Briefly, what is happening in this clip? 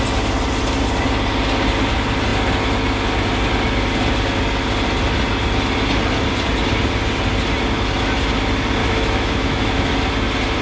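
Tractor engine running steadily under load, heard from inside the cab, while it pulls a 327 small square baler through a hay windrow.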